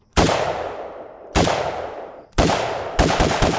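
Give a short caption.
AK-pattern rifle firing.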